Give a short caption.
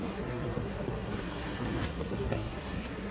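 Wind rushing on the microphone and small waves washing onto a sandy shore, with a hooked catfish splashing in the shallow surf.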